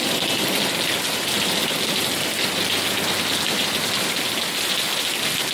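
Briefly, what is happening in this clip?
Rain falling steadily during a thunderstorm, an even, unbroken hiss of rain on surfaces.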